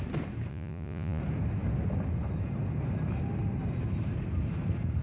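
Aerial fireworks going off in a dense barrage, their booms running together into a continuous low rumble, with a few sharp cracks in the first half-second.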